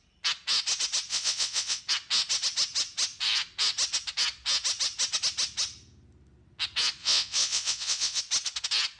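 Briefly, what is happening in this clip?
White-breasted woodswallow (kekep) calling.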